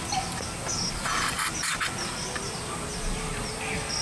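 A knife cutting into a raw peeled potato held in the hand: a few short cutting sounds, one at the very start and a cluster between one and two seconds in.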